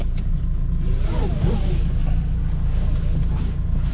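Car engine and road noise heard from inside the cabin: a steady low drone, with a hiss that swells about a second in and eases off again.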